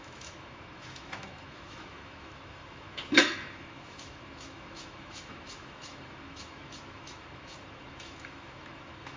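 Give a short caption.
Kitchen handling sounds while vegetables are prepared.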